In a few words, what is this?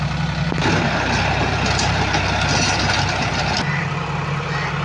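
engine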